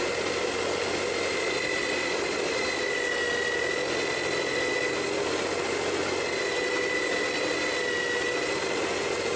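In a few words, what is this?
belt sander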